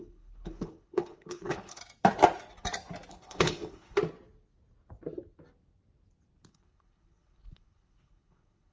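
Small plastic containers handled close up: a run of clicks and crackles for about five seconds, then a few faint clicks, and near silence toward the end.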